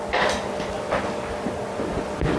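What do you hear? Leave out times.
OCA vacuum laminator venting: a few small clicks.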